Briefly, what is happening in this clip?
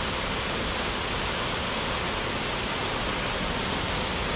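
Steady rushing of water falling over a small waterfall, an even hiss with no break.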